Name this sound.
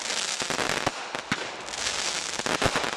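fireworks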